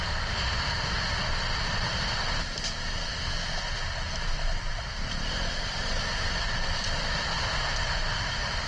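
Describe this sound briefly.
Adventure motorcycle running on the move, its engine mixed with wind and road noise.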